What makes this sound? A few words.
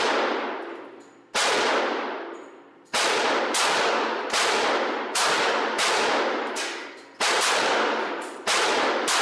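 pistol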